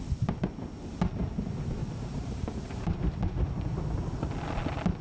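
Aerial fireworks shells bursting: about six sharp bangs spread over a few seconds, two close together near the start and single booms about a second in, around three seconds in and near the end, over a continuous low rumble.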